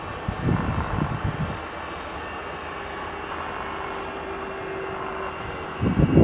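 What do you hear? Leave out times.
Wizz Air Airbus A321 jet engines running at taxi power, a steady jet whine over a rumble.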